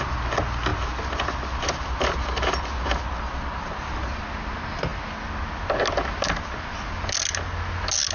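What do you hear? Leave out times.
Metal tool clinking as a socket is fitted onto a ratchet wrench.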